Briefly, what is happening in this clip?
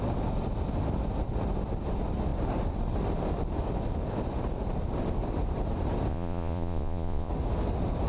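Steady rushing wind noise on the microphone of a vehicle moving at highway speed, mixed with road and engine noise.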